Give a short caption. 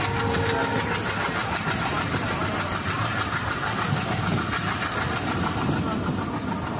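Passenger express train running, heard from on board: steady rumble and clatter of the coaches' wheels over the rails, with a thin, steady high whine above it.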